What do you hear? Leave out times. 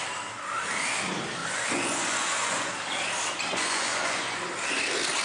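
Several radio-controlled model cars running laps on a hall floor, their motors whining up and down in pitch over and over as they accelerate and brake.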